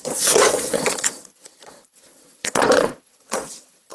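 Hand screwdriver starting screws into a plastic motorcycle saddlebag lid and speaker cut-kit ring: a few faint, short clicks and scrapes, one about half a second in and a few more near three seconds and near the end.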